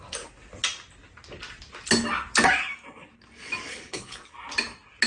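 Metal spoons clinking and scraping against ceramic bowls and a metal tray during a meal: a string of short clinks, with a louder burst of noise about two seconds in.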